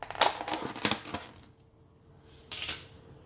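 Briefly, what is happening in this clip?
A paperboard takeaway box and a plastic food container being handled and opened: scattered clicks, scrapes and rustles.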